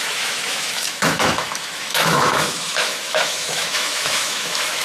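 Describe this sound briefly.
Ramen noodles, beef and vegetables in jjajang sauce sizzling in a frying pan on a portable gas burner as they are stir-fried with chopsticks.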